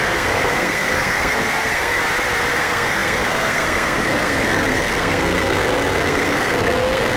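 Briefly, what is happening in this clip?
Super late model dirt race car's V8 engine running at racing speed, loud, heard from inside the car.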